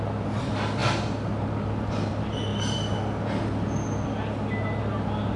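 Steady low hum with an even hiss of background noise inside the car, ignition on and engine not running, with a few faint, brief high tones.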